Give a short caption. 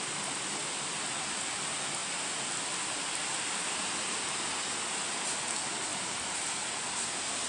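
Steady rain falling on wet pavement and parked cars: a continuous even hiss, with a few faint ticks of drops.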